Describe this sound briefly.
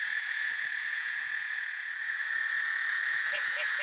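Night chorus of frogs and toads calling, a steady high trilling din, the breeding calls of males in the rainy season.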